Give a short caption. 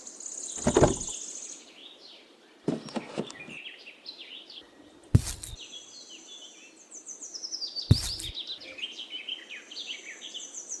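Bursts of rapid knocking and a few single knocks as wooden sticks are set upright as posts in a sand base, with birds chirping throughout.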